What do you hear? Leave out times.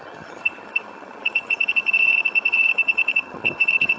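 Handheld metal-detecting pinpointer probe beeping at one high pitch as it is worked through loose soil: two single beeps.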